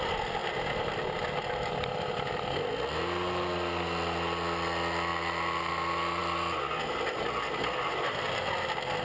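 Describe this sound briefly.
Moped engine running while riding, its note dropping as the throttle eases off and climbing again several times, with a steady rush of wind and road noise.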